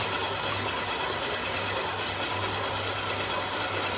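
Stand mixer's motor running steadily with a low, even hum, while its beater turns in the bowl. A few faint clicks come through over it.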